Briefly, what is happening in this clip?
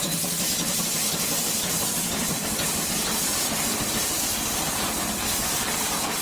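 Shay geared steam locomotive moving slowly at close range: steady steam hissing from the engine, with light clicking and clanking of the geared running gear and wheels on the rail.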